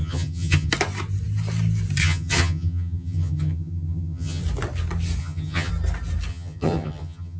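Rustling of packaging with irregular small clicks and knocks as toiletry items are handled and set onto wire shelves, over a steady low rumble.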